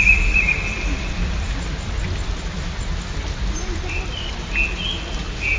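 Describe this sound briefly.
Small songbirds singing among trees, over a steady low rumble of town background noise.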